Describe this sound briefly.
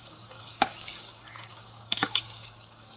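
Steel spoon clinking and scraping on a steel plate as half-cooked bottle gourd pieces are pushed off into a pan of ghee masala gravy, which sizzles faintly.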